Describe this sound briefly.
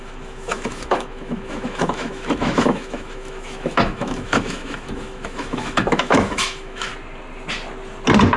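Irregular metal clanks, taps and scrapes as a new upper control arm and its pivot bolt are worked into place in the front suspension.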